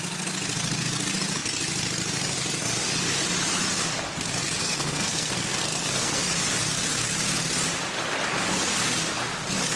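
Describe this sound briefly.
Motorcycle engine running hard as it circles a Wall of Death's vertical wooden wall.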